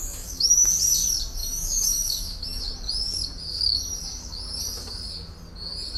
Via Leone Amici, Serra De Conti AN, Italia - alley ambience
alley ambience, traffic from the distance, woman cleaning the road, very close swallow and a "ape piaggio" getting close.
(Binaural: Dpa4060 into Shure FP24 into Sony PCM-D100)
Serra De Conti AN, Italy, 26 May 2018